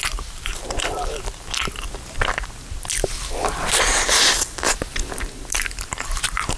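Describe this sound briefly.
A person biting into and chewing a Bababam Sand ice cream sandwich, with many small sharp crackles scattered between softer chewing sounds.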